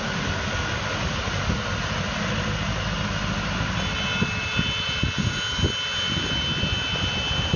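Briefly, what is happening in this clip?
Small farm tractor's engine running steadily while it tows a mini round baler through cut grass.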